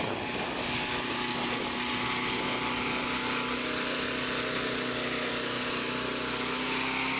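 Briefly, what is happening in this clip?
Small single-cylinder lawnmower engine running on pure ethanol, running steadily at a constant pitch while the ride-on converted push mower is driven along.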